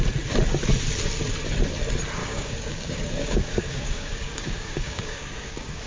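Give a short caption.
Commencal Meta AM 29 mountain bike riding downhill on a dirt forest trail: tyres rolling over dry leaves and dirt, with frequent rattles and knocks from the bike over roots and bumps.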